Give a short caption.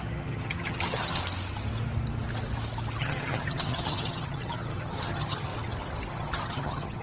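River water lapping against a rocky bank.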